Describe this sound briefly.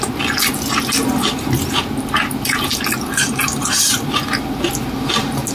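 Close-miked chewing and wet mouth sounds of someone eating rice, fish and leafy greens by hand: many small, irregular sticky clicks and smacks.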